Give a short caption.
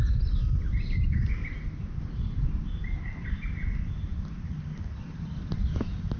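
Wild birds chirping and calling on and off, over wind buffeting the microphone in low gusts.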